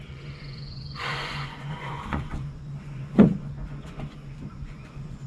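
Building materials handled on timber framing: a rasping scrape about a second in, then one sharp knock a couple of seconds later, over a steady low hum.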